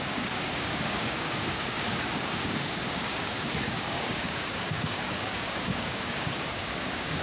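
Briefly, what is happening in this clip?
Flooded river in spate, its muddy torrent rushing past as a loud, steady wash of water noise, with occasional short low thumps.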